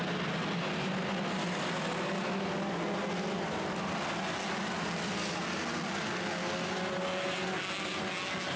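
A pack of 1600cc banger racing cars running hard around an oval, many engines revving over one another in a steady, loud din.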